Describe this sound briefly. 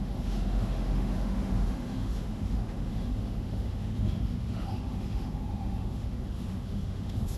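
Car's engine and road noise heard from inside the cabin as it drives slowly, a steady low rumble, with a few sharp clicks here and there.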